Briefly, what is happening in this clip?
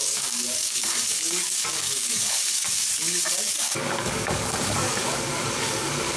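Vegetables sizzling in hot oil in a nonstick wok while a plastic slotted spoon stirs them, the spoon clicking and scraping against the pan now and then.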